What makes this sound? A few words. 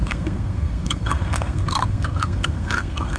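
chewing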